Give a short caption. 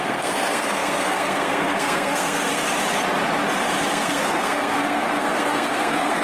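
PKP Cargo ET22 electric freight locomotive hauling a train of open coal wagons past at close range: the steady rumble of wheels on rail.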